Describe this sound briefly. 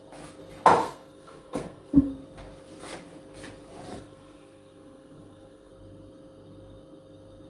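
Kitchen work sounds.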